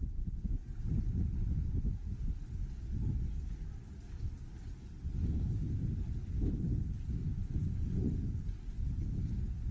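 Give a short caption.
Wind buffeting the camera microphone.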